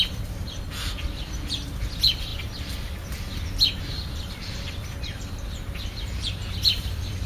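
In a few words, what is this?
bird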